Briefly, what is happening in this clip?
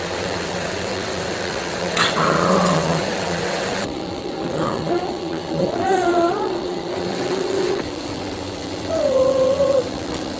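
Small dog whining.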